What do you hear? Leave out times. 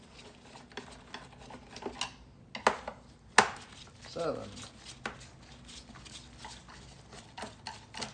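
Screwdriver taking T10 Torx screws out of a Shark Ion RV700 robot vacuum's plastic underside: scattered clicks and taps of the driver and the plastic housing being handled.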